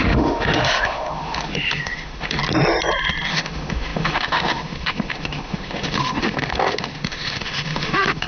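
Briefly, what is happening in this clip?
Handling noise of a honey hunter cutting giant honey bee comb with a knife into a hanging bucket: leaves and branches rustling, with many small clicks and knocks, over a steady low hum of bees.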